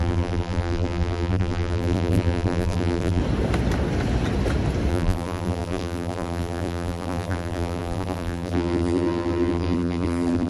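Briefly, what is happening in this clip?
Busy city ambience in a series of short cuts, dominated by the low rumble of road traffic.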